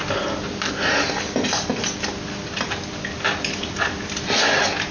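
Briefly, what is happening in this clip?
Small clinks and handling noises from a glass bowl of custard being picked up and held to the mouth, with a few soft slurps as custard is sucked up through a Tim Tam biscuit with its ends bitten off.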